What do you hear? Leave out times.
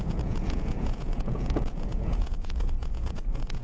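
Steady road and engine rumble inside a car, picked up by a dashcam, with small clicks and rattles.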